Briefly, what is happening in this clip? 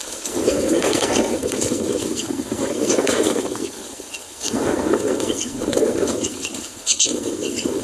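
Myna nestlings shuffling and scrabbling in a straw nest right against the microphone: repeated muffled rustling bursts with scratchy clicks, and a few faint high chirps.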